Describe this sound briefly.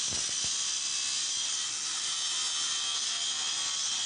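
Corded electric angle grinder with a cut-off disc cutting through metal pipe: a loud, steady, high-pitched grinding noise.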